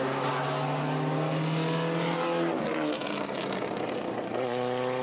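Open-cockpit sports racing car accelerating hard past at a speed event, its engine note climbing, dropping sharply about two and a half seconds in as it changes gear, then climbing again.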